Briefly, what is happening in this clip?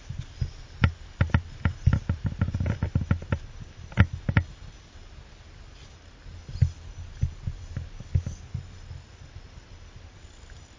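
Axial AX10 RC rock crawler's tyres and chassis knocking and scraping on stone slabs as it climbs.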